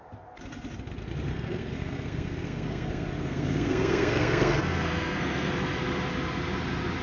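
Light hovercraft's engine and ducted propeller running, growing louder and rising in pitch as it powers up and moves off, then running steadily. The sound cuts off suddenly near the end.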